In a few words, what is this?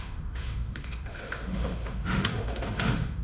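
ratchet wrench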